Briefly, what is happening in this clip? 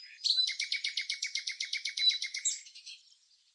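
Small birds chirping and twittering in many short calls.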